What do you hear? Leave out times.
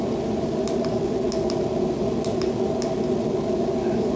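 Steady low background hum with about a dozen faint, irregularly spaced small clicks, as fingers handle a small handheld USB-C tester.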